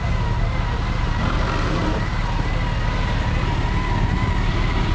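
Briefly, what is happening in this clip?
Vehicle winch whining steadily, its pitch wavering slightly, as it hauls an off-road 4x4 up a muddy bank on a line anchored to a tree. The vehicle's engine runs low underneath.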